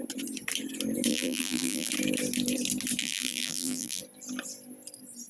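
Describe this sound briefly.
A new part's paper wrapper being torn open and crinkled by hand.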